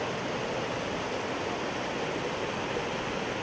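Muddy floodwater rushing down a street over rocks and debris: a steady, unbroken rush of water.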